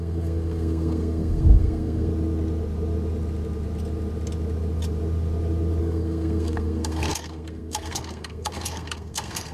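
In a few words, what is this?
small engine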